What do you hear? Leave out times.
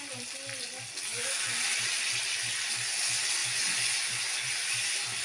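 Pieces of meat frying in a pan and being stirred with a wooden spatula.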